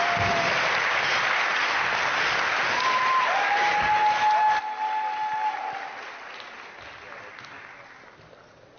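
Theatre audience applauding at the end of a dance routine, with a few long drawn-out whoops from the crowd over the clapping. The applause is loud for about five seconds, then dies away to near silence.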